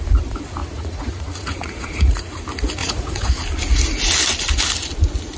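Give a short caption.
Airedale terrier rustling and sniffing about in dry grass and leaf litter.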